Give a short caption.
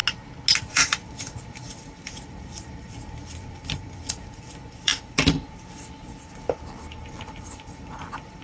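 A screwdriver working the screws out of a clear plastic hospital-grade power plug, with scattered light clicks and scrapes of metal on plastic.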